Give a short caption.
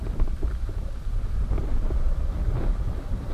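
Muffled sound of a mountain bike ridden over a rough, rocky dirt singletrack, heard through a defective GoPro microphone: a low wind rumble on the mic with frequent knocks and rattles from the bike over the ground.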